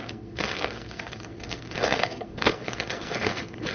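Thin plastic wrap crinkling as it is pulled and peeled by hand off a soft ball of chilled cookie dough, in irregular crackles with short pauses.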